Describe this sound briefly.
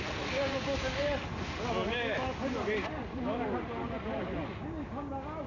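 A steady engine-like hum outdoors.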